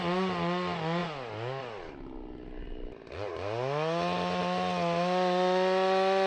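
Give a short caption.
Large two-stroke chainsaw with a 36-inch bar cutting through a log at full throttle, a steady high engine note.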